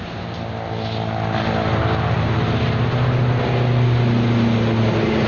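A heavy vehicle's engine hum with a low pitch, growing louder over a few seconds and then holding, over steady road traffic noise.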